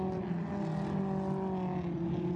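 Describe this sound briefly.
Dirt-track thunder cars racing, several engines running at once. Their pitch rises and falls in overlapping waves as the cars accelerate and lift around the oval.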